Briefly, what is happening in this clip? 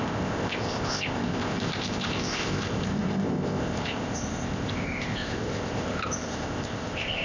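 Small birds chirping again and again in the background, mixed with a few sharp clicks and knocks as the plastic radio case and its strapped-on lantern battery are turned over in gloved hands.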